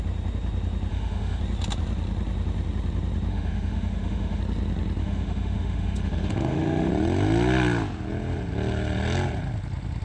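Polaris RZR side-by-side engine idling with a steady, pulsing low rumble, then revved up and back down about six and a half seconds in, followed by a couple of smaller blips of the throttle.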